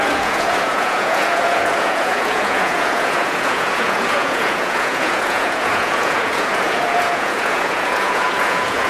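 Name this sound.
applause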